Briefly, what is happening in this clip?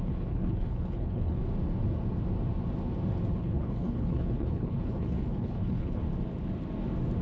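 Hyundai Veloster Turbo driving at steady speed on a highway: a continuous low rumble of engine and road noise that does not change.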